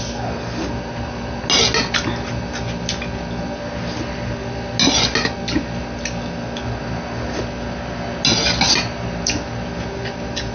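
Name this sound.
spoon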